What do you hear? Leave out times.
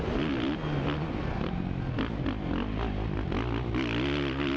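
Suzuki RM-Z450 four-stroke single-cylinder motocross engine heard from the rider's helmet, revving up and down with the throttle.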